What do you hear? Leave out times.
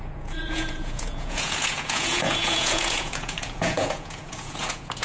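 Plastic fish packaging crinkling and rustling as it is cut open and handled.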